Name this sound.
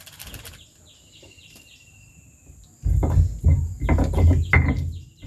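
mortar and pestle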